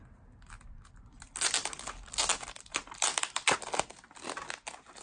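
Clear plastic wrapping on a small package crinkling as it is handled. The crinkling comes in quick, dense bursts from about one and a half seconds in and eases near the end.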